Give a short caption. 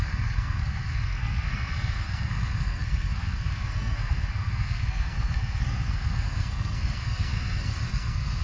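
Harley-Davidson touring motorcycle's engine idling in a steady low rumble while stopped, with the other motorcycles of the group idling too.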